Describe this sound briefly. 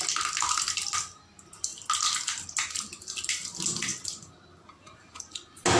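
Boiled whole urad dal and its cooking water being poured from a pot into a kadai of thick masala, splashing and sloshing in two spells.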